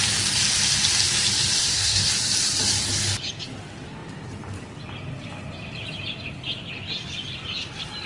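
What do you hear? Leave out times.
Chicken mince sizzling as it fries in hot oil in a nonstick pan.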